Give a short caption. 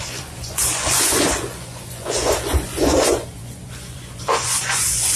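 Rustling of a jacket being taken off: several soft swishes of fabric.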